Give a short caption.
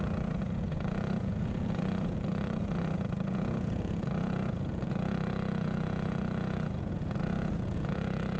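Single-cylinder four-stroke Clone racing-kart engine running hard at fairly steady high revs, heard onboard the kart, with gusty wind noise on the microphone.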